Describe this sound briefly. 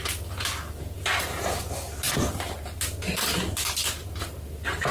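Spatula scraping thick almond meringue batter from a stainless steel bowl and pushing it into a plastic piping bag, with soft scrapes.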